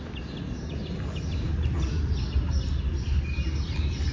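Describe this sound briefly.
Birds chirping in short repeated calls over a low steady outdoor rumble.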